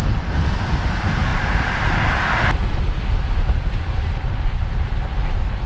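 Wind buffeting the microphone of a camera on a moving bicycle, a steady low rumble. A hiss rises over it and cuts off sharply about two and a half seconds in.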